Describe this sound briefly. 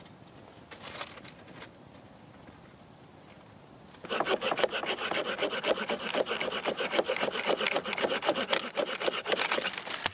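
Hand saw cutting through a hardwood branch, taken for the ash used to make a new mallet, in rapid rasping strokes.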